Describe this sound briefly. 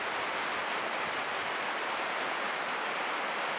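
Heavy rain falling steadily on a greenhouse roof of 6-metre-wide, 80-micron UV plastic sheeting, a dense even hiss with water running off the roof edge.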